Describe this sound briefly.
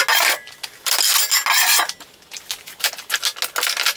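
Metal bar clamps clinking and rattling in repeated bursts as their parts are slid and locked onto a panel glue-up.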